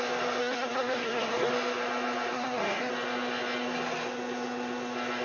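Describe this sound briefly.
Electric motors of a homemade painting robot arm whirring steadily as it moves a paint roller against a wall.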